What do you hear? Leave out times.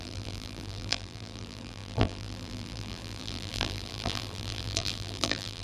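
Chicken, bell pepper and onion sizzling in a frying pan as they are stir-fried, the spatula scraping and knocking against the pan at irregular moments.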